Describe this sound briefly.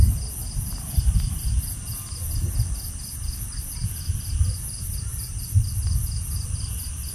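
Night insects chirping in a steady, rapidly pulsing high-pitched chorus.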